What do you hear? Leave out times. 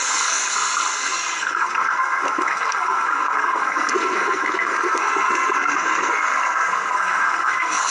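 Scuba diver breathing through a regulator underwater.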